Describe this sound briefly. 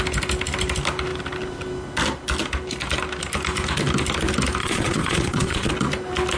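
Typing on the AULA F2088 (Fireshock V5) mechanical keyboard with clicky KRGD blue switches: a dense, quite loud clickety-clackety run of keystrokes.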